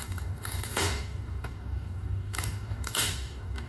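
1997-98 Topps basketball cards handled by hand and pried apart, the card stock giving several sharp snaps and swishes; the loudest come about a second in and just after three seconds. The cards are stuck together.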